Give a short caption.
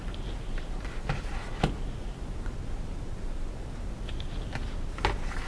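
Packaged stamp-and-die sets being handled: a few light clicks and rustles of card and plastic packaging as they are picked up and put down on a cutting mat.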